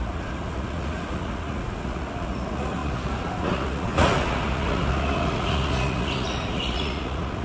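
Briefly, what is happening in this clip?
Steady low rumble of outdoor street ambience.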